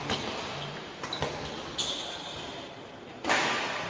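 Badminton rally in an echoing indoor hall: sharp racket-on-shuttlecock hits every half second to a second, with a high squeak about two seconds in and a louder hit about three and a half seconds in.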